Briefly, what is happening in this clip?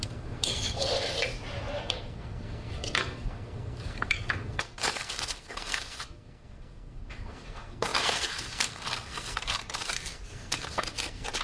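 Dinner being served: aluminium foil crinkling and crackling as a foil packet is opened, with a spoon and food clinking against plastic plates.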